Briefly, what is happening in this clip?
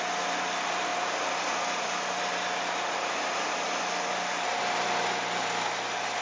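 Shopsmith Mark V woodworking machine running steadily at speed, a steady high-pitched whine over a low hum and broad mechanical running noise.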